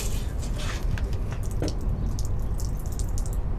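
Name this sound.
dripping water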